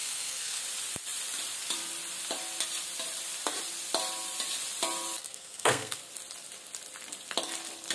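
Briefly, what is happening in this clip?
Small dried anchovies (teri medan) frying in hot oil in a metal wok, a steady sizzle, with a metal spatula scraping and clinking against the wok throughout.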